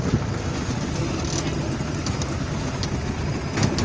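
Motorboat engine running steadily under a low rumble of wind and water, with a few light clicks or knocks near the end.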